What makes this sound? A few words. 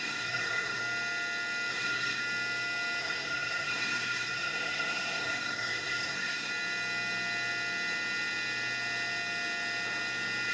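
CNC mill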